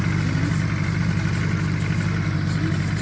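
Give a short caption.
Allis-Chalmers G tractor's small four-cylinder engine running steadily as the tractor drives off, growing slightly fainter.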